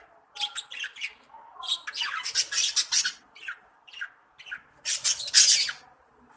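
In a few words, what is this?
budgerigar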